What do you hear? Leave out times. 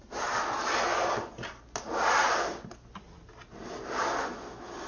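Plastic bottom case of a laptop being worked loose: three short stretches of scraping and rubbing of plastic.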